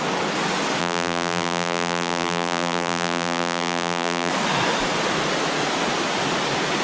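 Creek water flowing steadily, an even, unbroken rushing.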